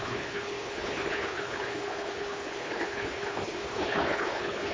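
Vacuum cleaner running steadily: an even motor hum under a constant airy hiss.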